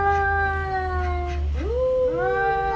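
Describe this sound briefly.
Two domestic cats yowling at each other in a standoff: about four long, wavering calls that rise and fall in pitch, the two voices overlapping at times.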